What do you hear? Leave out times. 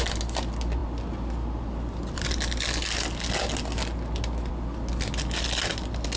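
Foil-wrapped Panini Mosaic trading-card packs being torn open one after another, with wrapper crinkling.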